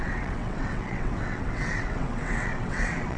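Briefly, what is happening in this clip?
Birds calling outside in a long run of short, repeated calls, over a steady low background rumble.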